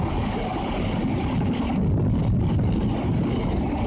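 Freight train cement tank wagons rolling past at speed: a loud, steady rumble and rush of steel wheels on rail, with faint clicks.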